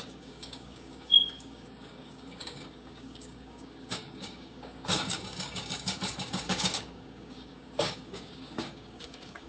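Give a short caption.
A plastic spatula stirring and scraping in a pot of soup.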